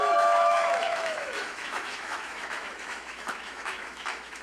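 Audience applauding, with voices cheering over the clapping in the first second or so; the applause gradually thins out.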